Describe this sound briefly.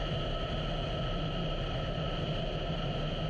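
2017 Honda Africa Twin's parallel-twin engine running steadily as the motorcycle is ridden at an even pace, mixed with riding noise. The sound stays level, with a constant hum above it and no revving or gear changes.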